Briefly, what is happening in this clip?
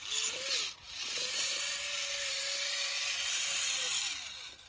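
Small battery-powered electric drive motor and gearbox of a model New Holland tractor, whining in repeated runs with short pauses, its pitch rising and falling as the load changes while it climbs and rears up on sand.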